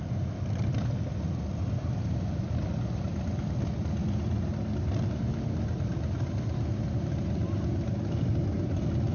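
Vehicle engine running steadily, with voices in the background.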